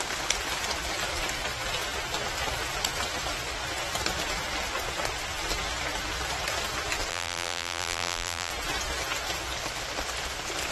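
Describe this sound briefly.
Steady rain falling, an even hiss with scattered sharper drops ticking now and then; no thunder.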